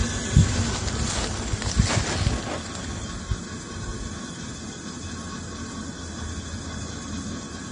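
Footsteps and rustling in dry grass, with low rumble of handling or wind on the microphone, for about the first three seconds, then a faint steady outdoor hiss with no machine running.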